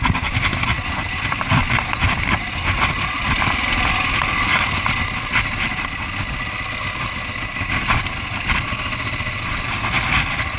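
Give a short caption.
Dirt bike engine running at low, uneven speed on a rocky trail, with frequent sharp knocks and clatter as the bike jolts over rocks.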